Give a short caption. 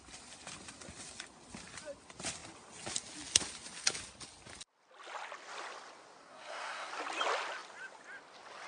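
Crackling and snapping of feet moving through dry leaves and twigs in brush.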